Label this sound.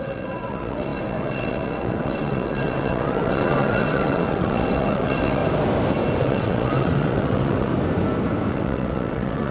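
steam train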